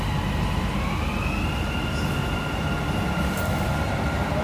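Dubai Metro train running with a steady low rumble, heard inside the carriage, as its electric traction motors whine up in pitch about half a second in and then hold a steady note while the train pulls away from the station.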